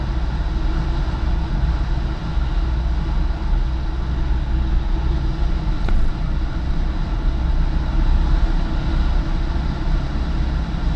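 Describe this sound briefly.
Husqvarna SM510R supermoto's single-cylinder four-stroke engine running steadily under way, with heavy wind rumble on the microphone.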